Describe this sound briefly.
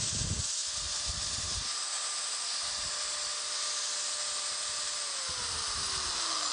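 Hitachi G10SS2 4-inch 600 W angle grinder switched on with no disc fitted, spinning up to a steady whine and running free.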